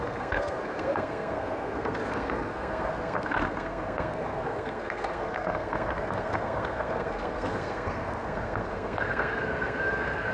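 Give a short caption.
LGB garden-railway model train running along its track, heard from on board: a steady electric motor whine with irregular clicks of the wheels over the track, and a few brief high squeals.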